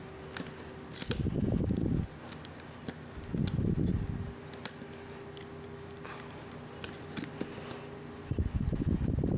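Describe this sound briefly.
Rubber bands being worked off a plastic Rainbow Loom, with scattered light clicks and snaps.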